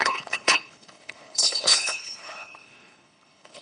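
A few sharp knocks from butchering work, then about one and a half seconds in a metal utensil clinks against a hard surface and rings on briefly.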